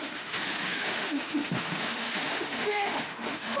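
Wrapping paper being torn and crumpled as several Christmas presents are ripped open at once, a run of quick crackling rips, with low voices murmuring underneath.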